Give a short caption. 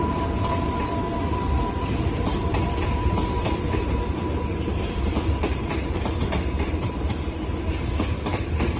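A container freight train hauled by an EH500 electric locomotive runs past, its wheels clattering steadily over the rail joints.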